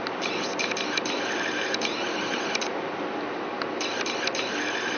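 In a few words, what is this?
camera autofocus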